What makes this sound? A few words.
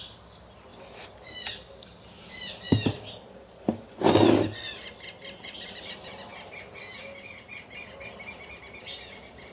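birds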